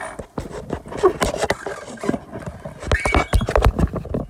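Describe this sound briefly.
Irregular knocks, scrapes and bumps of a phone camera being handled and set in place.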